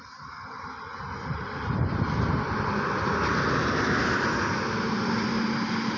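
Diesel engine of a Daewoo coach bus, growing louder as it approaches and loudest as it passes close by about three and a half seconds in. After that it holds a steady low engine drone as the bus pulls away up the bend.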